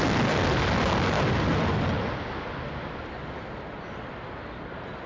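Lockheed Martin F-35C's single Pratt & Whitney F135 jet engine in afterburner, very loud. About two seconds in it drops sharply and loses its high end as the jet pulls away, leaving a duller, quieter rumble.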